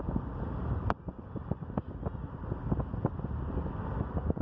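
Moving car heard from inside: steady road and wind noise, with scattered small clicks and one sharp click about a second in.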